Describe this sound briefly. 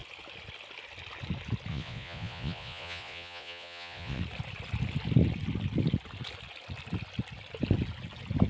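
Shallow water trickling steadily, with irregular splashing and squelching as hands dig through mud and water.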